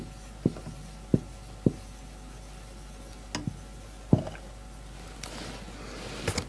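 Marker writing on a whiteboard: a string of short sharp ticks as the tip strikes the board, then a longer stretch of the tip rubbing across it near the end.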